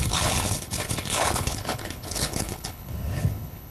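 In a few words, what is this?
card pack wrapper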